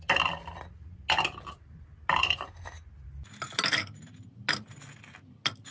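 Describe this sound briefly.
Nuts dropping one at a time into the plastic bowl of a Delta hand-blender chopper, each a sharp click.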